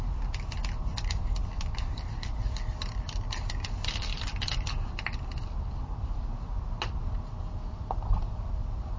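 Aerosol spray paint can being shaken, its mixing ball rattling in quick clicks for about six seconds, then stopping before spraying. A steady low rumble runs underneath, and two single clicks follow the rattling.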